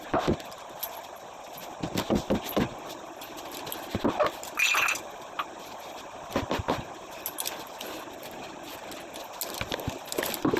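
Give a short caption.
Household objects being handled and set down during room rearranging.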